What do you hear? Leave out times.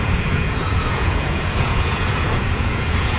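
Loaded grain hopper wagons of a long freight train rolling steadily past on the track: an even, continuous noise of steel wheels running on the rails, heaviest in the low end.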